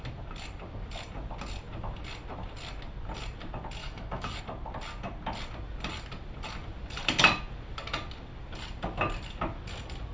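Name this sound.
ratchet wrench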